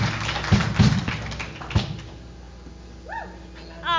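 Four dull thumps over the first two seconds, then a quiet room with a brief faint voice near the end.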